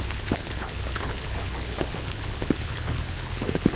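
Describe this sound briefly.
Steady rain falling, an even hiss with scattered individual drops ticking sharply through it.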